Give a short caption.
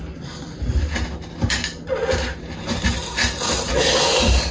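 Plastic aquarium plant being pushed into gravel in a glass fishbowl.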